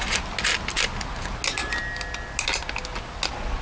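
Light irregular clicks and clinks of small metal parts and hand tools being handled while a nut and lock washer are fitted to a motorcycle speedometer mount, with a short metallic ring near the middle.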